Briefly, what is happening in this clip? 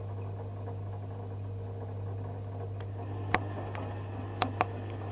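Zanussi FJ1093 Jetsystem washing machine tumbling wet laundry in a cotton wash.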